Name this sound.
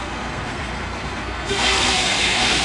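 circular sawmill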